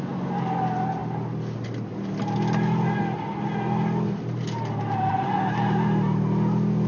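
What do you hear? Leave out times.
Subaru Impreza WRX's turbocharged flat-four engine heard from inside the cabin, pulling away and accelerating, its pitch climbing and dropping back with gear changes and throttle lifts.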